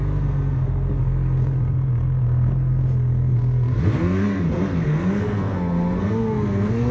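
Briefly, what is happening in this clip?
Snowmobile engine revving up and down over and over as the sled is ridden through deep powder.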